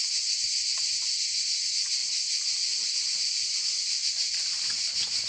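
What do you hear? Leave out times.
Steady, high-pitched drone of an insect chorus, unbroken and loud, with faint scattered clicks underneath.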